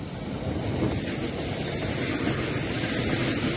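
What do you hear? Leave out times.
Korail Line 1 electric commuter train passing close by, its wheels rumbling on the rails.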